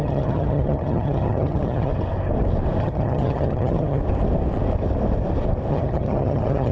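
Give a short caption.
Side-by-side UTV driving steadily on a dirt road: a constant engine drone mixed with tyre noise over gravel.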